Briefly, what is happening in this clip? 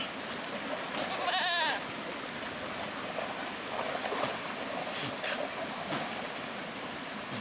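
A herd of miniature goats crossing a shallow stream, with water running throughout.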